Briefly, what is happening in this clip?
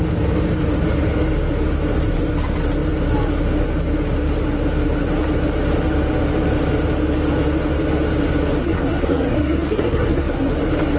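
Cabin noise aboard a Scania N250UD Enviro400 MMC double-deck bus under way: a steady drone dominated by the air-conditioning unit, which largely drowns out the five-cylinder engine and ZF automatic gearbox.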